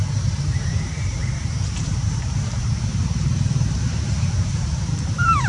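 Steady low rumble of outdoor background noise. Near the end, a baby macaque gives a short, high, squeaky call that falls in pitch.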